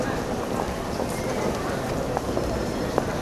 Sants Estació interior
Inside the hall of the train station. Lots of people uses this station for regional, national and international journeys everyday.